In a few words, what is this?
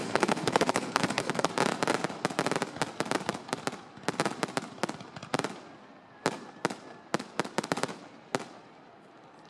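fireworks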